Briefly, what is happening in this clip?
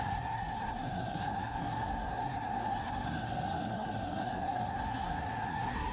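GEPRC Mark5 FPV quadcopter's brushless motors and propellers whining over a rush of wind.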